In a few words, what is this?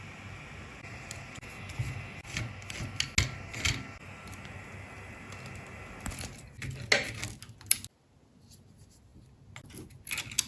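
screwdriver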